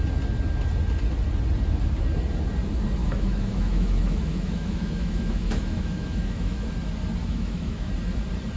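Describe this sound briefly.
Inside a CTA 5000-series rapid-transit car running on the rails.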